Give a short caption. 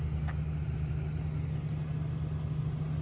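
1962 GMC panel truck's original 305 V6 idling steadily, heard through its true dual exhaust with glass-pack mufflers.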